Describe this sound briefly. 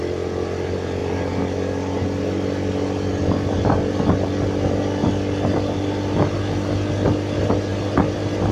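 Small motorcycle engine heard from the rider's seat while riding.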